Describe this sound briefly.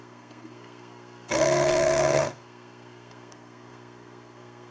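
Desoldering gun's vacuum pump buzzing as it sucks molten solder from a chip's through-hole joints.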